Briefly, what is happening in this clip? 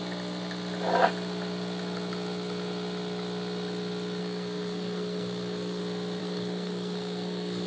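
Delonghi EC155 espresso machine's vibratory pump running with a steady hum while pulling a shot of espresso.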